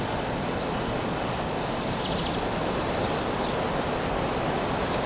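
Steady, even outdoor background noise, mostly low in pitch, with a few faint high chirps: about one at the start and another around two seconds in.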